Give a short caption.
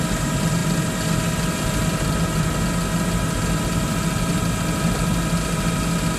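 Helicopter in flight heard from inside the cabin: a loud, steady drone of engine and rotor with several steady whining tones above it.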